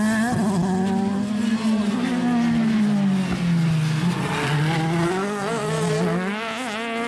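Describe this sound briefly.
Racing car engines at high revs, the pitch climbing and dropping again and again through gear changes and lifts as the cars go past.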